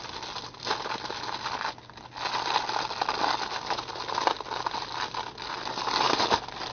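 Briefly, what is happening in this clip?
Thin clear plastic wrapping crinkling and rustling in the hands as a radio holster case is worked out of it.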